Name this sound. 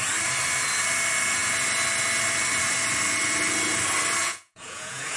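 hand saw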